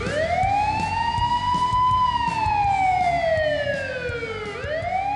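Siren wailing: its pitch rises over about two seconds, falls slowly, then starts to rise again near the end.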